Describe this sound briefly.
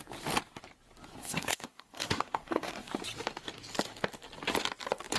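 Stiff plastic blister packaging of a die-cast toy car five-pack being pried and peeled off its cardboard card by hand, crackling and crinkling with irregular sharp snaps.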